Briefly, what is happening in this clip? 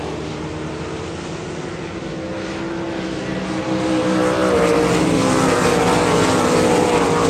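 Several winged sprint cars racing on a dirt oval, their V8 engines running hard at speed.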